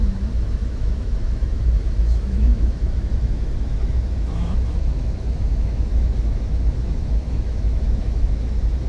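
Steady low rumble of a passenger train in motion.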